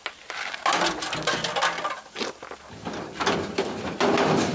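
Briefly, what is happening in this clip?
Sheet-metal panels of a clothes dryer cabinet knocking and clattering as they are pried loose, lifted off and set down: a string of irregular knocks and thunks.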